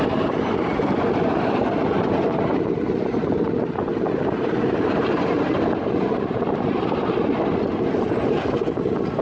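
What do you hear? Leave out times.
Bolliger & Mabillard stand-up roller coaster train running down its drop along the steel track.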